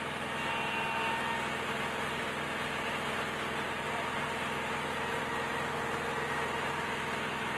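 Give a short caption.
Aerial ladder truck's engine running steadily, driving the hydraulics as the ladder is raised and swung.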